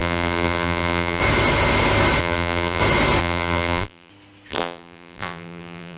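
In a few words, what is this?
machine tool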